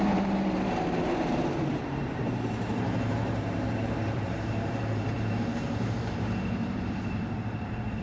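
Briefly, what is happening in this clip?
Class 55 Deltic locomotive.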